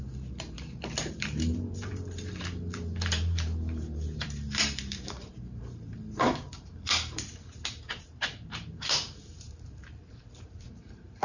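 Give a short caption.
Clicks and clacks of a folding camping cot's tubular frame legs and plastic joints being handled and snapped into place, coming irregularly.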